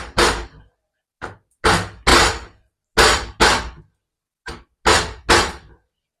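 Hands slapping a stack of three hot, freshly cooked parottas from the sides between the palms, in sharp pairs of slaps about half a second apart, repeated about five times, some pairs led by a faint tap: the patting that loosens the flaky layers.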